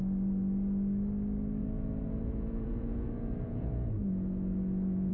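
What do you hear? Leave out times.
VW Golf GTI TCR's turbocharged 2.0-litre four-cylinder engine working hard on track, heard from inside the car.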